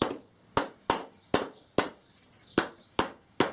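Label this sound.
hammer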